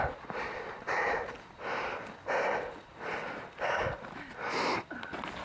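Heavy, puffing breaths close to the microphone, about six in a row at irregular gaps of roughly a second, from someone walking uphill through snow.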